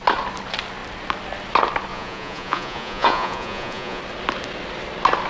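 Tennis balls being struck and bouncing in a rally: a run of sharp knocks, some about half a second apart, over a faint hiss.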